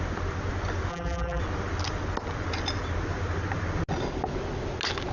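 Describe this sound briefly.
Sharp cracks and clicks of raw blue crab shells being pried apart by hand, scattered irregularly.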